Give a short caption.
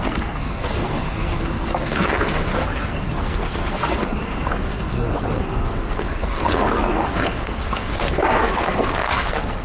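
Canoe being paddled on calm water.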